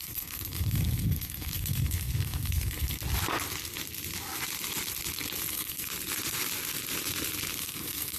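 Pile of dry leaves, branches and corn stalks burning, with a steady crackle of many small pops and one louder snap about three seconds in.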